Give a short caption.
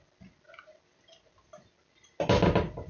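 Scattered light clicks and taps of cookware on a gas stove.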